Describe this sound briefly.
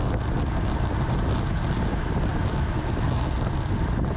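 Wind buffeting the microphone of a GoPro on a road bike ridden at race speed: a steady low rumble with no breaks.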